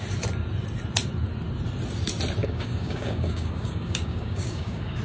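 Handling of felt-tip markers and paper: a short rustle at the start, then a few small clicks, typical of a marker being capped and another uncapped, over a quiet background.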